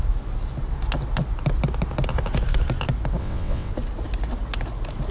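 A quick run of light clicks and taps as a metal knife prises at the sticking lid of a small plastic pot, thickest between about a half and three seconds in. A steady low wind rumble sits on the microphone underneath.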